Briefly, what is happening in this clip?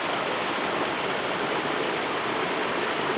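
Small rocky forest brook babbling steadily over stones, a continuous rush of water. One brief sharp click late on.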